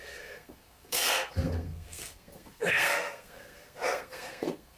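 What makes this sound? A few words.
breathing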